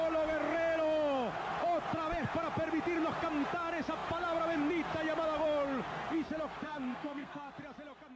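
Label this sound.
commentator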